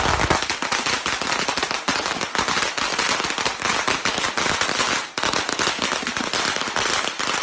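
Fireworks going off close by: a dense, rapid run of pops and bangs that starts suddenly and keeps on, with a brief break about five seconds in.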